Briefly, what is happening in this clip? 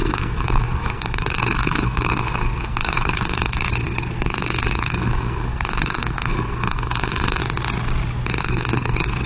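Domestic cat purring steadily and close to the microphone.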